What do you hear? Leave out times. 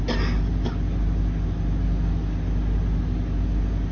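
Steady low machinery hum from the ship.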